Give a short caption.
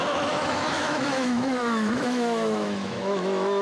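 Osella FA30 sports-prototype race car at full throttle.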